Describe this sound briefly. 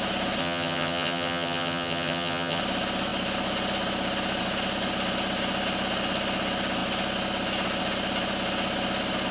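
1993 Craftsman 30-gallon, 5 HP, 240 V air compressor running steadily with air being drawn off.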